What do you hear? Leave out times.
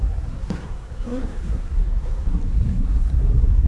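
Honeybees buzzing around an open hive as frames are lifted out, a dense steady drone with wavering tones from bees flying close by. Underneath there is a low rumble, and a few light knocks come from the frames being pried loose.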